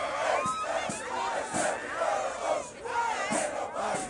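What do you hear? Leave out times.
A crowd of marching band members and dancers shouting and yelling together, many overlapping voices with no instruments playing, right after the band stops.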